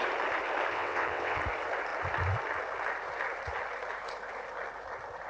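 Large audience applauding steadily, slowly dying away toward the end.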